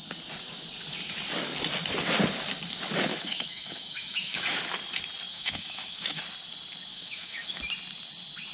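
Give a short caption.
Steady high-pitched drone of insects, with scattered short knocks and rustles throughout.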